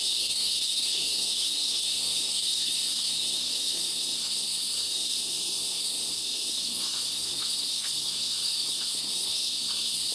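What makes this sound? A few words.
insects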